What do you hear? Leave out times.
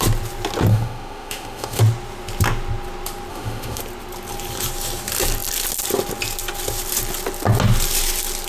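Plastic shrink-wrap being torn off a trading-card box and crinkled, with a series of sharp knocks as the box is handled and set down.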